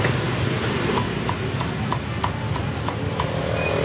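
A cleaver chopping roast pork on a thick wooden chopping block: a quick, even run of knocks, about three or four a second, starting about a second in, over steady background noise.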